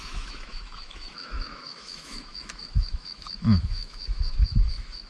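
An insect, cricket-like, calls steadily in a high-pitched pulsing trill of about five pulses a second. A short vocal sound comes about three and a half seconds in, along with a few low thumps.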